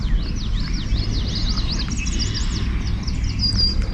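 Songbirds singing: a fast run of short down-slurred notes, then higher notes and a brief steady whistle near the end, over a steady low rumble.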